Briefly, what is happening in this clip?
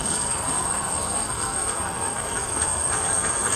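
A flock of Canada geese on the water.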